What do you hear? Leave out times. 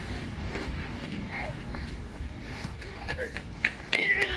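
Running footsteps and the jostling rumble of a camera carried by a runner on a road.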